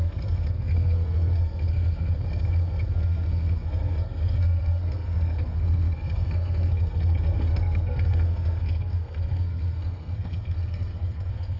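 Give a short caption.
Chevrolet Chevelle's 350 small-block V8 idling with a steady low exhaust rumble, heard close at the tailpipes.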